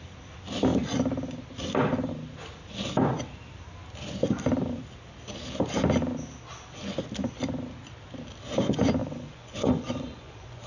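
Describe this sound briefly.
A cleaver chopping a bumpy green fruit on a round wooden chopping board.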